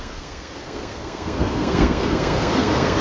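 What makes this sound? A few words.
ocean waves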